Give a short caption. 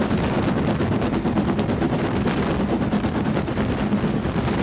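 LMS Black Five two-cylinder 4-6-0 steam locomotive hauling a train, its exhaust beating in a fast, steady rhythm over the running noise of the carriage, heard from a carriage window just behind the engine.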